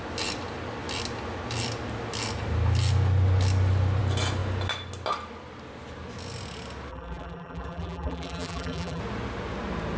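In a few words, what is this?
ratchet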